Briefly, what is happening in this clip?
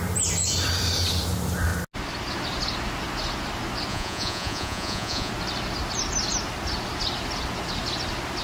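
Wild birds calling.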